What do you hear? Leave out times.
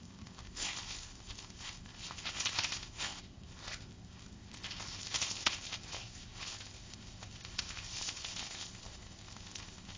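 Foam-bead slime (floam) squeezed, kneaded and stretched by hand, the packed foam beads giving many small irregular crackles.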